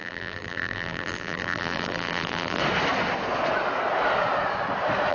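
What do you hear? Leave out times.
The Flying Scotsman, a three-cylinder LNER A3 steam locomotive, passing with its train.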